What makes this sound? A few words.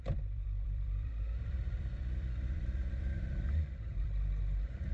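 motorcycle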